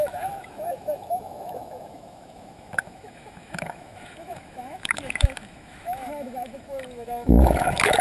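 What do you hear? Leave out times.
Whitewater heard from a submerged camera after a capsize.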